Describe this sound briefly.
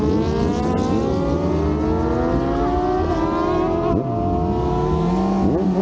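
Superbike engine accelerating hard through the gears: its pitch climbs and drops back at each upshift, several times over.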